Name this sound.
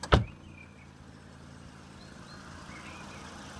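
car engine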